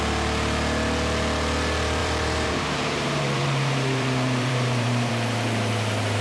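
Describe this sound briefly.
1977 Datsun 620's 1.5-litre four-cylinder engine at full throttle on a chassis dyno during a power run, its revs climbing slowly under load.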